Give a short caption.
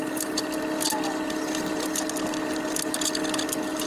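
Small metal and plastic Meccano parts clicking and clinking at irregular intervals as a model is taken apart by hand and pieces are set down on the table, over a steady hum.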